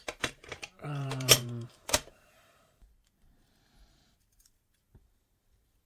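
Sharp clicks and knocks of a small black effects-pedal enclosure being handled and set down on a wooden workbench, loudest about two seconds in. Then only a few faint handling ticks.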